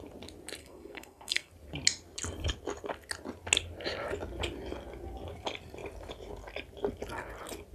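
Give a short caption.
A person chewing food close to the microphone, with many irregular sharp mouth clicks and smacks.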